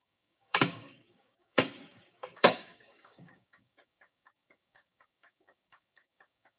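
Three short, loud sounds in the first half, then faint, even ticking about four times a second, like a clock.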